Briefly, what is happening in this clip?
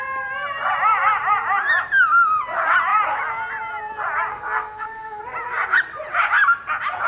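Coyotes howling. A few single drawn-out howls rise and fall first.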